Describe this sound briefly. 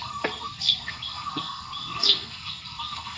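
Rural birdsong.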